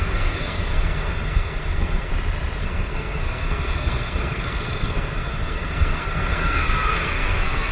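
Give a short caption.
A motorcycle ridden along a road, heard from a camera held close to the riders: a steady low rumble of engine and wind on the microphone.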